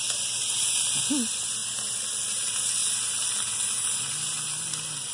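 Hamburger patties sizzling on the grate of a barrel grill, a steady hiss.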